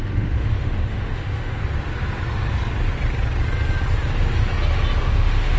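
Steady low rumble of a passenger bus's engine and road noise, heard from inside the moving cabin.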